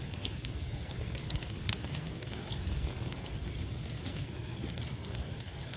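Scattered faint crackles and clicks over a low steady rumble, with one sharper click about one and a half seconds in.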